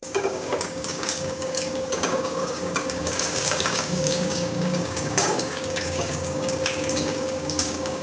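An egg-soaked bread slice frying in shallow oil in an aluminium pan, with a steady sizzle and crackle. The slice is turned with a metal slotted spoon that clinks against the pan.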